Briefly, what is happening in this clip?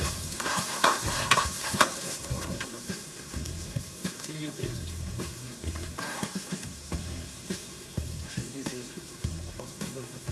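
Steel spatula scraping and tapping against a nonstick frying pan as diced vegetables are stir-fried, with the oil sizzling.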